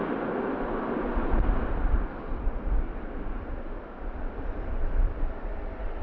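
Jet airliner passing: a loud, even rush of engine noise that eases off about two seconds in, leaving a low rumble that comes and goes.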